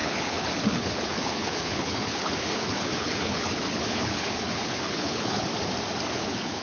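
Fast-flowing river water rushing over rocks, a steady rushing noise that eases off near the end.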